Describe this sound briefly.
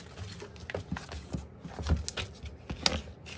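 Clear plastic photocard sleeves and pocket pages being handled: cards slid in and out, the plastic crinkling and rustling, with many sharp small clicks and taps.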